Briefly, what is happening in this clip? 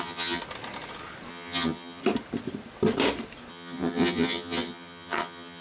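Irregular clicks and taps of hard 3D-printed plastic parts being handled, as a small bridge plate is fitted down over its metal locating pins on the watch frame.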